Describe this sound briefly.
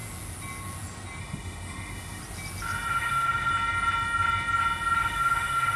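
EMD F-unit diesel locomotives approaching, their low engine rumble growing steadily louder.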